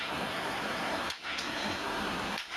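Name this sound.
hammer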